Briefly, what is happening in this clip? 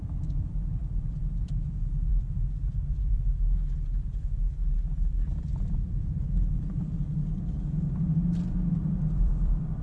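Cabin noise of a 1996 Mercedes-Benz S420 on the move: its V8 engine and the tyres make a steady low rumble.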